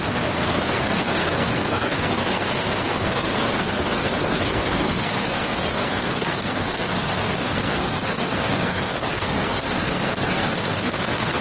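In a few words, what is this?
rain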